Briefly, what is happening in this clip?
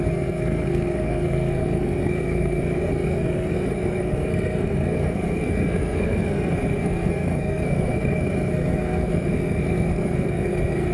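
Suzuki M800 V-twin motorcycle engine running steadily at cruising speed, heard from the rider's own bike, with wind rushing over the camera.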